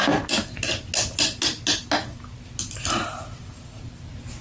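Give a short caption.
A paintbrush tapping and clicking in a paper cup of rinse water.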